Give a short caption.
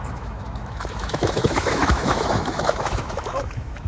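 A golden retriever puppy hopping and bounding through shallow seawater, splashing as it goes.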